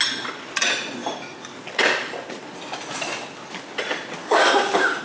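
Crockery and cutlery clinking at the tables: a handful of short, sharp clinks, the loudest about four and a half seconds in.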